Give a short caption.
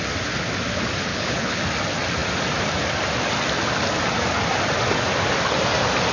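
Waterfall: a steady rush of falling water.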